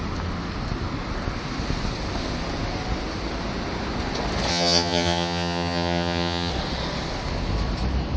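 Road traffic at a city intersection: cars passing, swelling to its loudest about halfway through as a vehicle goes by, with a short high note at the peak.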